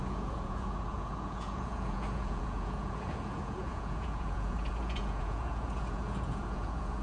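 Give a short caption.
Passenger train running on the rails, heard from inside the carriage: a steady rumble with a constant hum and scattered clicks and rattles from the wheels and coach.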